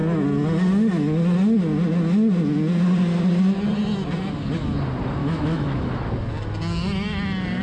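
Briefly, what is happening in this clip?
A 125 cc motocross bike's engine ridden hard, heard close up from the bike. It revs up in quick rising sweeps and drops back on shifts and off the throttle, over and over.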